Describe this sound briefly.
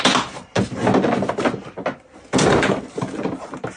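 Hard plastic tool case being shut and moved about, with a series of knocks, thuds and rattles.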